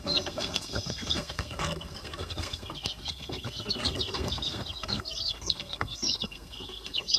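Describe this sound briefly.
A brood of Rhode Island Red chicks peeping without pause, many short, high, downward cheeps overlapping one another, with scattered knocks among them.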